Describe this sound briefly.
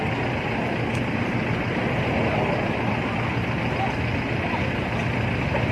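Steady low engine-like rumble, like a vehicle idling nearby, with faint indistinct voices over it.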